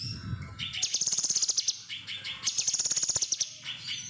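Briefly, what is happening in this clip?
Caged kinoi songbird singing busily.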